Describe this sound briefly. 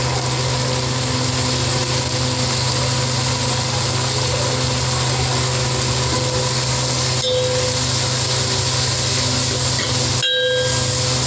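Shredded cabbage and capsicum frying in oil in an aluminium kadhai, a steady sizzle, with a metal spoon stirring and scraping.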